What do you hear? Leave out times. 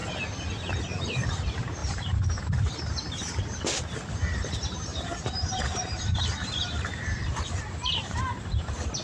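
Small birds chirping off and on, fairly faint, with scattered sharp clicks and a few low thumps.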